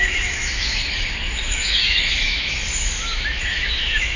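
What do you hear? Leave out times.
Dawn birdsong: several birds singing and calling at once, short chirps and whistles overlapping, over a steady low background rumble.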